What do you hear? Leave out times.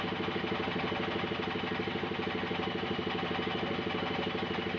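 Belt-driven sawmill band saw running steadily as a large log is pushed through the blade.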